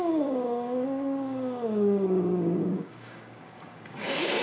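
A house cat gives one long, drawn-out yowl that slowly falls in pitch and stops about three seconds in. Near the end comes a short, sharp hiss. These are the warning sounds of an agitated, defensive cat.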